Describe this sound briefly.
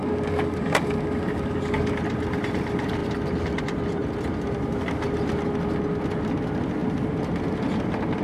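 Cabin noise inside an Airbus A320 on its landing rollout.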